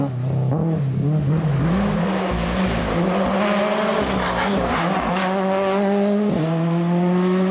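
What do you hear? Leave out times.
Rally cars passing at speed one after another on a gravel stage: engines revving hard, rising and falling in pitch through gear changes and lifts, with tyres scrabbling and spraying loose gravel.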